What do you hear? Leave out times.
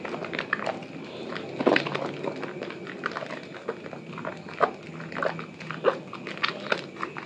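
Hands squeezing and kneading soaked, mushy bar soap in thick lather.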